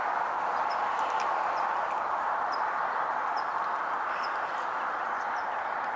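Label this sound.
ambient noise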